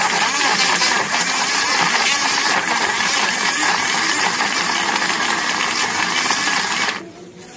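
Portable cordless personal blender running, its motor and blade whirring steadily through fruit juice, then switched off abruptly about six and a half seconds in.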